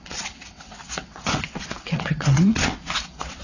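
A deck of tarot cards being shuffled by hand, giving an irregular run of short papery riffles and slides. A brief murmured voice sound comes about two seconds in.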